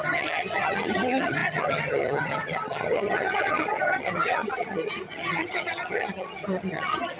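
People talking, several voices overlapping in chatter.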